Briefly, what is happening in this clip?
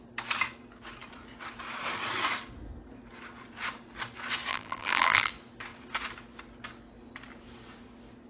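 Dry no-boil lasagna sheets being handled and laid into a glass baking dish: several short spells of scraping and rustling with light clicks.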